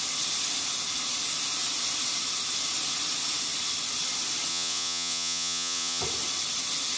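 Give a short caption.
Horizontal band sawmill running with a steady, even noise as its blade saws through a teak log on the carriage.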